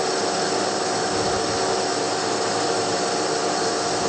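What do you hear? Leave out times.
1K62 metal lathe running while a cutter grooves into the face of a spinning metal disc blank to part a ring out of it: a steady machining noise with several steady tones underneath.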